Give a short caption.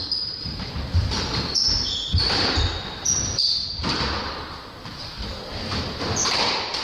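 Squash rally.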